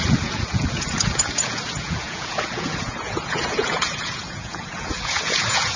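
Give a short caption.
Shallow water splashing and sloshing as two dogs wade and swim through it, with wind rumbling on the microphone.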